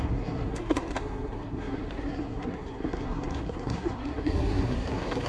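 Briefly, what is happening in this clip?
Mountain bike rolling fast over a gravel track, its tyres crunching and rumbling with wind buffeting the action camera's microphone.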